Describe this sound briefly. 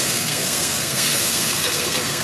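Sliced cucumber and sausage sizzling in a wok as they are stir-fried, with a metal spatula stirring and scraping against the pan. A few short scrapes and knocks of the spatula stand out over the steady sizzle.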